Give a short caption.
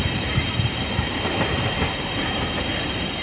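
Steady night chorus of crickets trilling.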